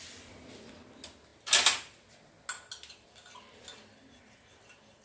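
A spoon stirring sugar into coffee in a ceramic mug: a few light clinks and scrapes, the loudest about two seconds in.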